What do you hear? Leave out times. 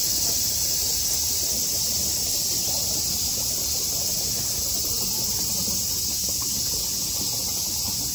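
A chorus of summer cicadas droning steadily in the trees, a dense, high-pitched hiss.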